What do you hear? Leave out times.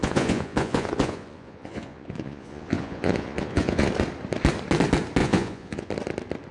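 Many fireworks going off at once: a dense, irregular run of bangs, pops and crackles that hardly lets up.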